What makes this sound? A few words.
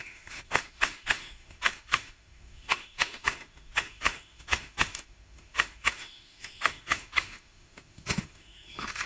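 bamboo chopping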